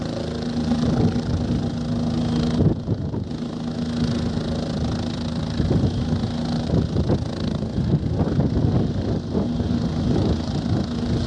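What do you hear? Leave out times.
Four-bladed light helicopter running on the pad with its main rotor turning: a steady engine hum and whine.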